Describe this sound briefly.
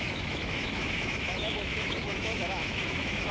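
Heavy wind buffeting on the microphone over the engine and road noise of a two-wheeler travelling at highway speed.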